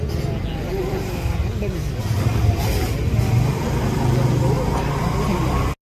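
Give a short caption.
Indistinct voices over a low rumble of street traffic.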